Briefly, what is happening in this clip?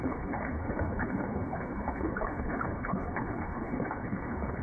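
Raindrops falling on a small pond's water surface and water-lily leaves: irregular drips and plinks over a soft steady patter.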